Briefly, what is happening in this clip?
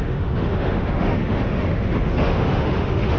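Wind buffeting the microphone while riding a Yamaha NMAX 155 scooter, its single-cylinder engine droning steadily underneath.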